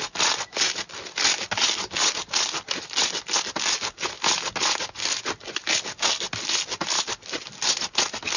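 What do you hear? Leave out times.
Slime being stretched and pressed by hand, crackling and popping.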